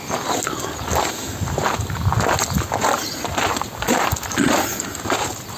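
Footsteps on gravel, about two steps a second.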